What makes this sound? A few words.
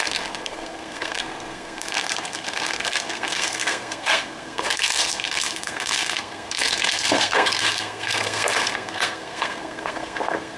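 plastic bag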